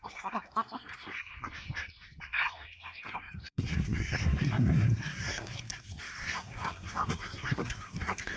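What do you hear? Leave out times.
A flock of domestic ducks quacking in short, irregular calls, many birds overlapping.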